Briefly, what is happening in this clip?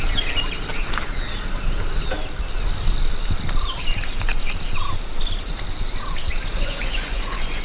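Outdoor ambience of wild birds calling with short chirps over a steady, high-pitched trill of rapid pulses, with a low wind rumble underneath.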